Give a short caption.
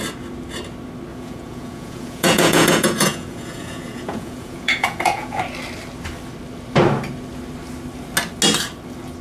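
Metal spoon clinking against a glass jar of minced garlic and a stainless steel skillet as the garlic is scooped out and stirred into melted butter and bacon bits. Scattered single clinks.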